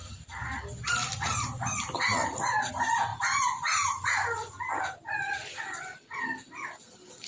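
Lhasa Apso puppy yelping and whining in a long string of short high cries, about three a second, loudest in the middle and fading toward the end.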